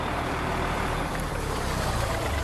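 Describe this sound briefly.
Heavy truck engine idling steadily, holding an even pitch.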